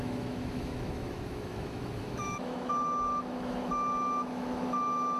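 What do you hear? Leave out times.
Engines of heavy roadworks vehicles, dump trucks and a road roller, running steadily.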